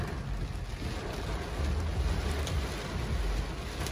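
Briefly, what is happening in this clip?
Hail and heavy rain pelting a car's roof and windshield, heard from inside the car as a dense, loud hiss with scattered sharp ticks.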